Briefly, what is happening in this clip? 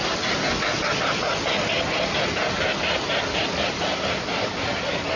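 O gauge model trains running on three-rail track.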